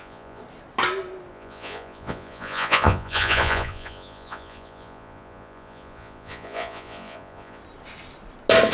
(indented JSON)
{
  "title": "stromboli, ginostra - water cisterne",
  "date": "2009-10-20 13:50:00",
  "description": "getting water from the cisterne in front of the house",
  "latitude": "38.79",
  "longitude": "15.19",
  "altitude": "94",
  "timezone": "Europe/Rome"
}